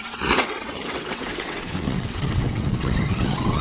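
Traxxas Stampede 2WD RC truck's brushless electric motor whining, rising in pitch near the end as it accelerates over rough dirt. There is a sharp thump about half a second in as the truck bounces, and a low rumble through the second half.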